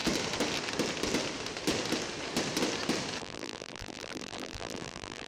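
Fireworks display: a dense, continuous volley of loud bangs and crackles, several reports a second, as aerial shells burst overhead.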